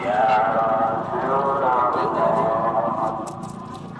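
Voices talking, with a few light clicks near the end.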